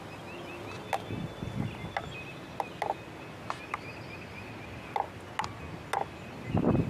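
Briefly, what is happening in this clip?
Wild turkeys clucking: about a dozen short, sharp notes spaced irregularly, with a couple of soft low stretches between them.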